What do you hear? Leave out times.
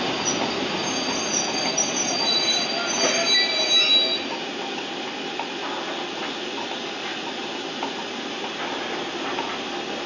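LMS Royal Scot class 4-6-0 steam locomotive 46100 and its coaches rolling into a station to stop.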